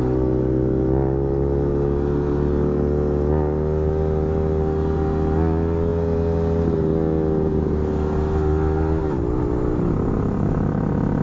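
Motorcycle engine running at road speed while riding, its note holding steady and slowly rising. About nine seconds in, the note wavers and settles lower.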